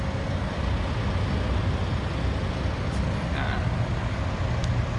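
Steady low rumble of an idling vehicle engine, with an even road-noise hiss over it.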